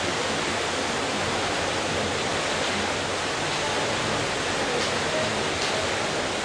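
Steady, even rushing noise of a large indoor diving-pool hall, with a couple of faint ticks about four and a half and five and a half seconds in.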